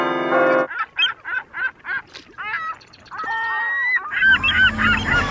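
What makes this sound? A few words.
bell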